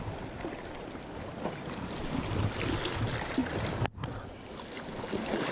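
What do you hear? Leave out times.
Small waves lapping and sloshing in shallow sea water, with gusty wind rumbling on the microphone.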